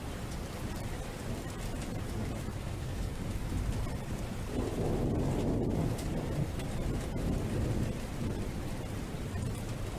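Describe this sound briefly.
Steady rain falling.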